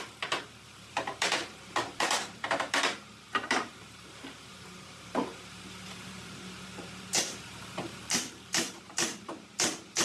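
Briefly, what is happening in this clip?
Pneumatic nail gun firing a string of sharp shots into the wooden cabinet panels.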